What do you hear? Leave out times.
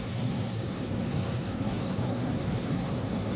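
Hot-air balloon's propane burner firing.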